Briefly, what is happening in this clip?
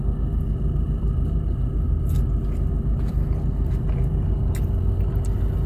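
Steady low rumble of a car, heard from inside the cabin, with a person chewing food close to the microphone and a few faint crunches.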